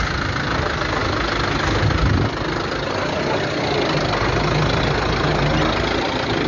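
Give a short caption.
Engine of a light goods truck running at idle close by.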